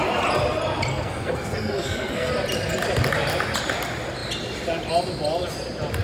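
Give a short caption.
Basketball game in an echoing gym: a ball bouncing on the hardwood floor and players' voices calling out. A few short, shrill blasts of a referee's whistle stand out.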